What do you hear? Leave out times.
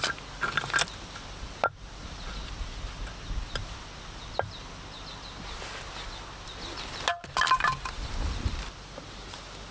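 Scattered sharp cracks, knocks and clinks of firewood being broken and set into a steel wood-burning fire grill, in a few short clusters with single knocks between them.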